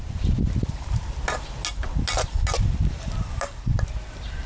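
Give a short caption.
A metal spatula scraping and clinking against a steel wok while stir-frying pork and green tomatoes in a little sizzling sauce.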